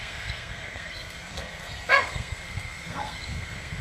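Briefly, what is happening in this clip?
A Jack Russell terrier barking in short, sharp barks again and again in irregular bursts, excited by a quadcopter flying overhead.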